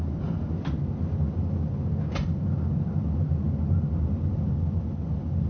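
Strong storm wind gusting near a tornado, a steady low rumble buffeting the camcorder microphone. Two sharp clicks cut through it, about a half and two seconds in.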